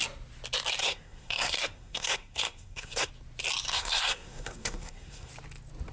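Wet hydraulic cement being forced into a hole in a concrete wall with a steel trowel: a quick run of short, gritty scraping and squishing strokes that die away after about four seconds.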